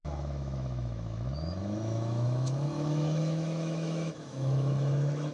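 Mitsubishi Pajero's engine pulling a weight-transfer sled under full load: the revs climb about a second in and then hold high, with two short dips near the end.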